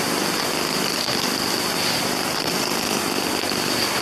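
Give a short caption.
Domestic cat purring steadily.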